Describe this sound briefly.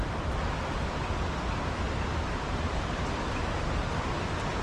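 Steady rush of heavy rain and wind, with gusts buffeting the microphone.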